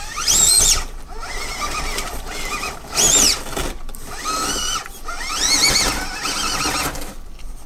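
Furitek Micro Komodo brushless motor in a Traxxas TRX-4M crawler whining up and falling back with hard throttle bursts, three times, over the whir and grind of the drivetrain under load on a climb.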